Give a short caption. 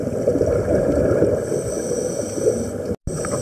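Muffled underwater wash through a camera housing, with a scuba diver's regulator breathing.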